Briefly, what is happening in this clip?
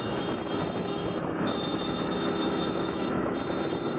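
Engine of a vehicle moving along a road.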